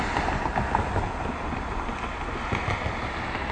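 Steady low outdoor rumble with a few faint clicks.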